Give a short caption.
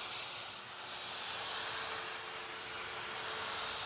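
Gravity-feed LVLP spray gun hissing steadily as it sprays clear coat onto a car door.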